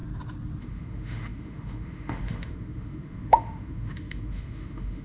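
A low steady hum with a few faint ticks, and one sharp click with a short ringing tone about three seconds in.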